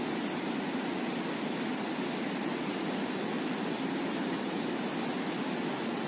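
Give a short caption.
Steady rushing of river water flowing past, an even noise with a faint steady high tone underneath.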